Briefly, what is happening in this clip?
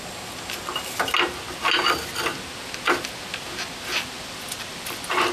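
Irregular metal clicks and scrapes from a hand tool working behind a Ford F-150's rear disc brake rotor. It is backing off parking-brake shoes that are jammed on and holding the rotor in place.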